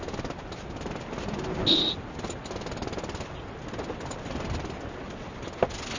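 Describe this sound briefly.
Hand tools working a wet cement-mortar bed for floor tiles: scraping with a run of small irregular knocks and clicks.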